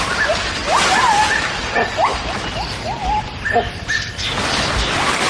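Gibbon calling: a series of rising whooping hoots, some held level at the top, with several surges of rustling leaves and branches.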